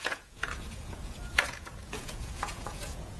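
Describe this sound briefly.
Plastic clicks and knocks from a 2005 Ford Taurus headlamp assembly being handled and fitted into its opening: about half a dozen short sharp taps, scattered irregularly.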